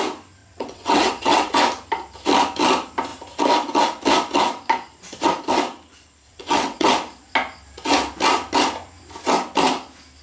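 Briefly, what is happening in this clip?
Coconut half being grated on the blade of a wooden coconut-grater stool (kudkuran), scraping the last of the meat from the shell.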